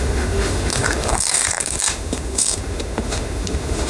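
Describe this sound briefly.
Crunching bites into a crisp fried chip.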